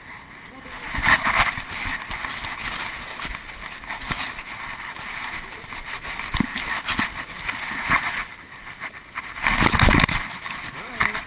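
Handling noise from a GoPro Hero 2 strapped to a moving dog: irregular rubbing, rustling and small knocks as the dog turns and moves. About ten seconds in there is a loud burst of knocking and scraping as the camera is jolted.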